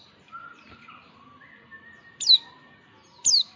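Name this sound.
white-eye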